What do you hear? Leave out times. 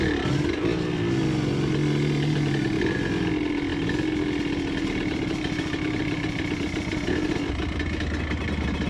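Off-road motorcycle engine running under load on a trail, its pitch rising and falling with the throttle.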